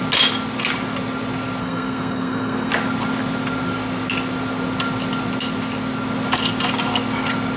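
An RCBS Rockchucker reloading press with a Piggyback II progressive conversion is worked while a bullet is seated in a .44 Special case. It gives scattered sharp metallic clicks and clacks, the loudest about a third of a second in and a quick cluster near the end, over a steady hum.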